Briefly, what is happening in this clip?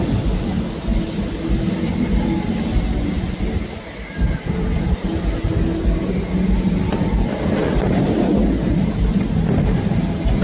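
Fireworks display: a continuous low rumble of aerial shell bursts.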